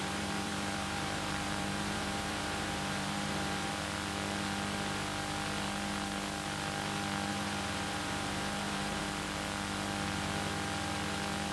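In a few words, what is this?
hum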